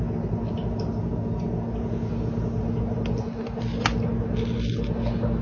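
Steady low electrical hum, with the soft rustle of a phone being handled up close and a single sharp click about three and a half seconds in.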